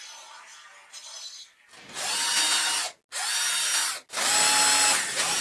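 Cordless drill/driver running under load as it drives a screw into MDF. It starts about two seconds in and comes in three runs of about a second each, broken twice by brief stops, then carries on slightly quieter.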